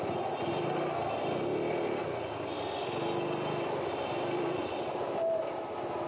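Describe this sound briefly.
Steady road and wind noise of a motorcycle under way, with the engine's hum running constantly underneath.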